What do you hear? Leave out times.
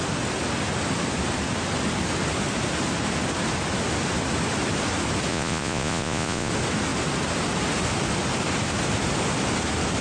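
River rapids: fast white water rushing over rocks and boulders in a steady, unbroken rush.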